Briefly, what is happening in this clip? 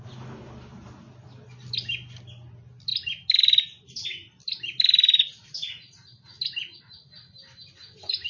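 Female prenjak (a rufous-headed tailorbird) calling over and over: clusters of short, sharp, high chirps with short gaps between them.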